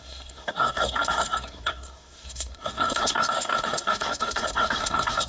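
Stone roller (nora) worked back and forth on a flat grinding stone (shil), crushing mustard seeds into paste: a gritty scraping and crunching full of small clicks. It eases off briefly about one and a half seconds in, then runs steadily.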